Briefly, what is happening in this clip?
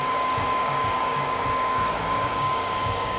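Philips BHD006 1600-watt hair dryer running with its concentrator nozzle off: a steady rush of blown air with a steady thin whine.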